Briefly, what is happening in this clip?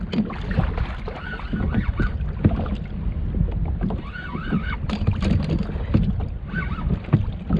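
Water lapping and sloshing against a fishing kayak's hull over a steady low rumble, with scattered small knocks and clicks.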